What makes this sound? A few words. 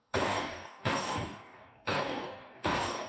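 gunshots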